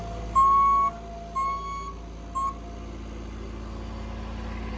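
Bobcat skid-steer loader's backup alarm beeping about once a second, three beeps and a clipped fourth, over its steady engine running; after the beeps stop, the engine keeps running.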